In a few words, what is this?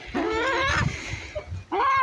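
animal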